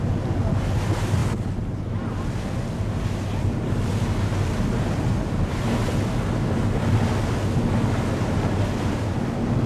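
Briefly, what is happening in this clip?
Wind buffeting the microphone over the wash of sea waves.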